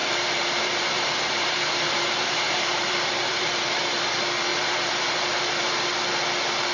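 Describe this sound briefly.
Small benchtop grinding machine running steadily: a constant motor whir with a steady hum, while small plastic curling-shoe slider pieces are shaped against its wheel.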